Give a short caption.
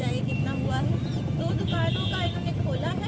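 A woman speaking to camera over a steady low rumble of street traffic.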